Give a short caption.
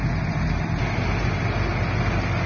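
ACE tractor's diesel engine and the tractor-mounted Punni Grain Cruiser combine thresher running steadily under load as bundles of dry crop stalks are fed in.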